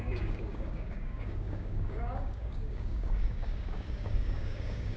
Folkestone, Regno Unito - GG Folkestone-Harbour-C 190524-h14-20
Total time about 36 min: recording divided in 4 sections: A, B, C, D. Here is the third: C.